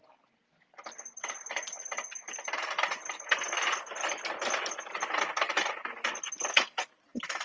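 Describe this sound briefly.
Plastic and metal clothes hangers clicking and scraping along a metal clothing rack as garments are pushed aside, with fabric rustling. It starts with a few scattered clicks.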